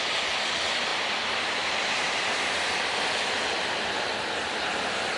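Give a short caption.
BR Standard Class 4MT 2-6-4 tank engine No. 80151 working a passenger train past at close range: a rising hiss and rush of steam as it approaches.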